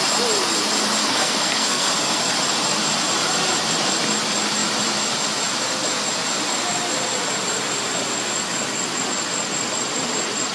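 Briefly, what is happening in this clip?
Insects trilling: a steady, high-pitched, rapidly pulsed trill at one pitch over a constant background hiss.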